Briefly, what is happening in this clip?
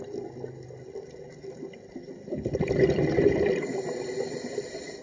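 Underwater breathing of a diver through a regulator.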